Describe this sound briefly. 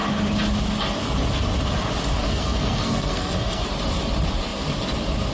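Wheel loaders' diesel engines running steadily as they handle a track panel.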